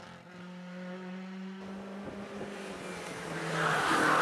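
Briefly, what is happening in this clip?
Rally car engine revving hard through the gears on a winding tarmac stage, rising and falling in pitch in three loud waves as the car works through the bends.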